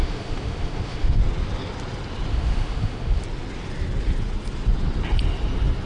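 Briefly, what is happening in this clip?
Strong squall wind ahead of a hurricane, buffeting a phone's microphone in uneven low gusts.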